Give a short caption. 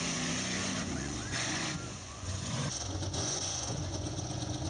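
Mud-bog trucks' engines at full throttle, revving in long rising and falling sweeps as they power through the mud pit.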